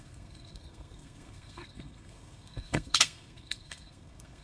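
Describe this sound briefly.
African elephant breaking branches and stripping bark from a tree at a fence.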